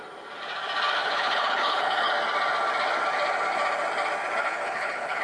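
Model train running along the layout's track: a rattle of wheels over the rails with a steady motor whine, growing louder about half a second in and staying loud.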